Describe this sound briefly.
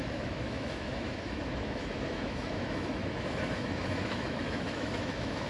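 Canadian Pacific freight train rolling past behind the trees.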